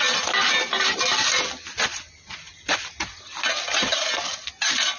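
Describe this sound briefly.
Hard lumps of carbon clattering and clinking as they are dropped and piled into a metal box, packing parts for heat treatment.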